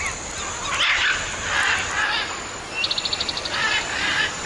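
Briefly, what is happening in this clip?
Wild birds calling and chirping: many short notes and quick rising and falling whistles in quick succession, with the background changing abruptly several times as different recordings follow one another.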